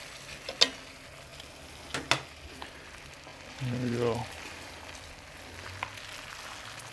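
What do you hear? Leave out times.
Chicken thighs sizzling and frying in a bubbling honey, butter and soy glaze in a cast iron skillet over lump charcoal, the glaze hot enough that the cook suspects the butter was burning. A few sharp clicks of utensils against the skillet sound over the steady sizzle.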